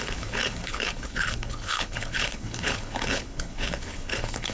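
A person chewing crunchy coconut flour tortilla chips: faint, irregular crunches.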